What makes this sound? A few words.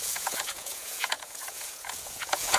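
footsteps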